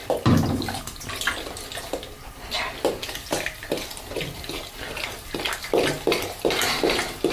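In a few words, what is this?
dog lapping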